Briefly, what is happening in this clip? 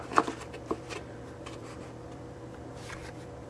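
Plastic vacuum filter parts, a pleated cartridge filter and a perforated plastic filter housing, handled and fitted together.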